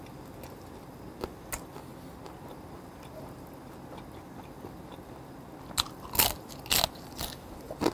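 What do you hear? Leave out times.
A man eating crab up close: chewing and sucking.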